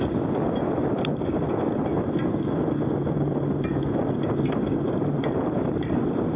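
Wind buffeting a microphone mounted low beside a moving wheel, with steady tyre noise on an icy, snow-dusted road. There is a sharp click about a second in and faint light ticks throughout.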